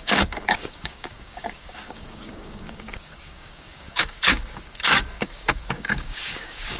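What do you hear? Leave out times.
Plastic dash trim panels clicking and snapping into place.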